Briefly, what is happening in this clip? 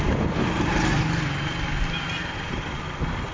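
Motorcycle running at low speed while being ridden.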